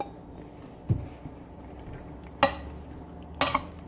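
A metal spoon tapping and scraping against a glass mixing bowl while boiled potato cubes are tipped into a yogurt mixture and stirred: a soft thud about a second in, then two sharp clinks near the end.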